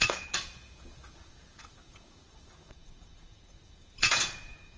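Two shots from an FX Impact .22 pre-charged air rifle about four seconds apart, each a sharp crack with a short tail; the first is followed by a second, softer crack about a third of a second later.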